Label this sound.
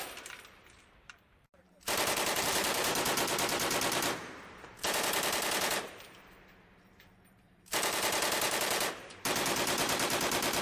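machine gun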